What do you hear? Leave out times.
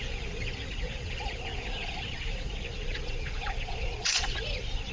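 Wild birds chirping and calling in the background.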